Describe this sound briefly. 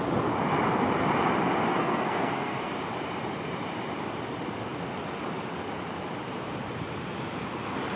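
Surf breaking on a sandy beach.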